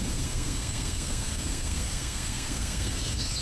Grass Lake Sanctuary - Pond Sounds 2
Sitting on the dock, tree leaves and animal sounds...